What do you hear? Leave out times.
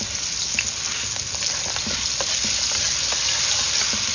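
Oil heating in a wok with scattered clicks and ticks.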